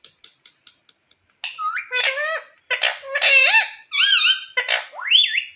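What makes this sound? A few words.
parrot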